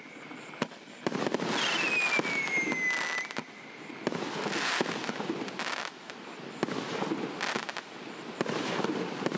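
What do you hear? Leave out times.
A 100-shot, 1.2-inch firework cake firing shot after shot in rapid succession, its shells bursting overhead.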